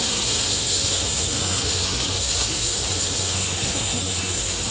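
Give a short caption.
Steady, high-pitched insect chorus, unchanging and fairly quiet.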